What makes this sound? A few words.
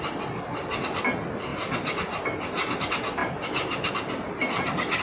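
scraping tool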